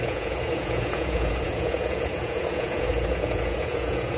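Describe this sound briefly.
Water boiling in a steamer pot under steaming rice cakes: a steady rumble and light rattle.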